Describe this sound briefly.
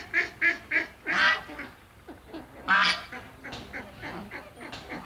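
A flock of domestic geese honking. The calls come on and off.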